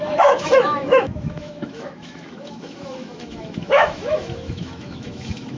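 A dog barking several times in quick succession, then once more about four seconds in.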